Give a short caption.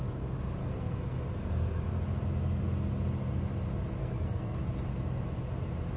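Mobile crane's diesel engine running steadily, a low even drone while it holds a manufactured home section on its hook.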